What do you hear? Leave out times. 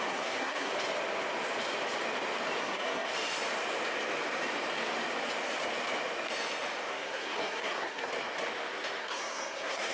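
Ex-JR Central 371 series cars being hauled unpowered on a kōshu delivery, rolling past.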